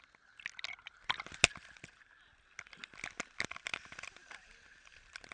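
Shallow sea water splashed at a camera sitting at the waterline: irregular smacks and patters of spray hitting it, with sloshing water. The splashes come in two clusters, the loudest hit about one and a half seconds in, and thin out near the end.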